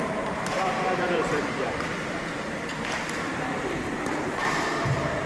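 Indistinct voices echoing in a large sports hall, with several sharp racket strikes on a shuttlecock during a badminton rally.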